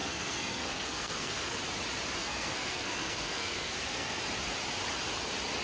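Steady roar of rushing, falling water from a jungle waterfall and its cascades, an even unbroken rush, with one faint click about half a second in.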